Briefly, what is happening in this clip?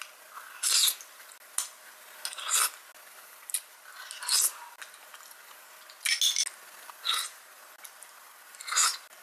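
Close-miked eating sounds: a spoon scooping fruit salad from a small glass bowl and wet chewing, in about fifteen short, irregular bursts.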